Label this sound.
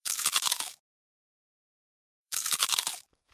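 chewing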